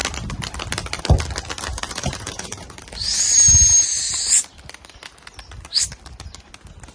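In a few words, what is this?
pigeon wings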